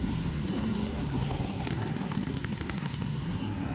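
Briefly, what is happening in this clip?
Motorcycle engines at low parade speed: a Honda Rebel 1100's parallel twin running steadily in a low gear among the rumble of many surrounding motorcycles.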